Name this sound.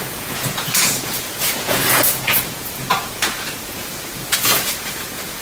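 playing cards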